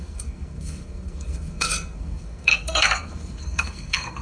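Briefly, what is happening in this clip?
Porcelain plates clinking as they are set down on the glass shelves of a china cabinet: about ten separate sharp clinks spread through.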